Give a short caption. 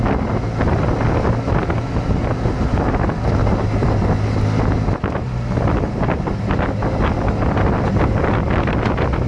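Motorcycle engine running at road speed under heavy wind buffeting on the microphone.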